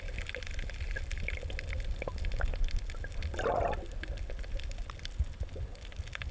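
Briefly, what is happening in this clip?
Muffled underwater water noise heard through an action camera's housing.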